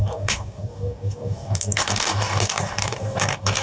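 Crinkling and crackling of a Kinder Joy's plastic wrapper as a toddler fumbles with it, trying and failing to open it. Scattered clicks and short crackles, busiest about halfway through.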